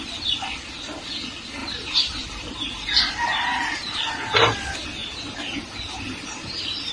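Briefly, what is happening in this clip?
Small birds chirping over and over in short quick calls, with domestic chickens clucking and calling in the background.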